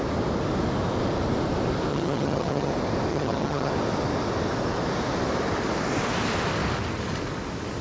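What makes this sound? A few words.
ocean surf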